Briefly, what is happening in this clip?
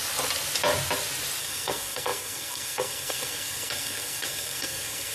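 Chopped vegetables sizzling in oil in a frying pan, with a metal slotted spatula stirring and knocking against the pan at irregular moments.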